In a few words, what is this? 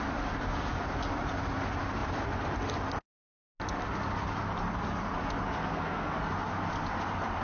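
outdoor ambience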